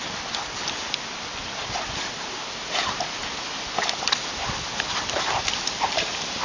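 Great Danes bounding and digging in deep snow: irregular crunches and scuffs of their paws in the snow, coming thicker in the second half, over a steady background hiss.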